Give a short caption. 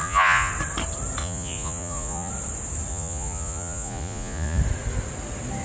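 Rural outdoor ambience: a steady high-pitched drone of insects such as crickets, with faint bird chirps.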